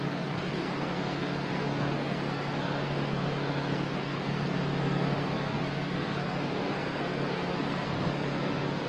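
Steady hiss with a low, even hum underneath, like a fan or ventilation unit running; no distinct knocks or impacts stand out.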